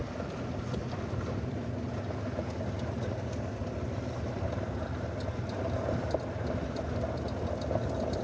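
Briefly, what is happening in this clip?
Golf cart running along, picked up by a phone held against clothing, with fabric rubbing on the microphone.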